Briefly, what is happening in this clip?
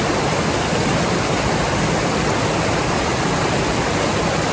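Rushing stream water, a loud, even wash of noise that holds steady throughout.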